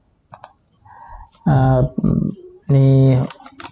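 A few light computer keyboard keystrokes, with a voice speaking in two short stretches in the middle.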